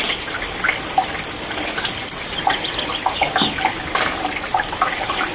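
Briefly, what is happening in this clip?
Rain falling, faint, with a steady high hiss and many separate drops ticking irregularly.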